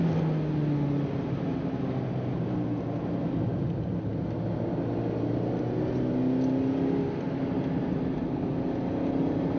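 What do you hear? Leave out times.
Mazda MX-5 ND1's four-cylinder engine heard from inside the cabin at track pace, its note rising through the revs and dropping back at each gearshift or lift.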